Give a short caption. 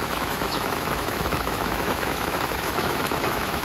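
Steady rain falling on a garden's wet brick paving and plants: an even hiss with a few faint drip ticks.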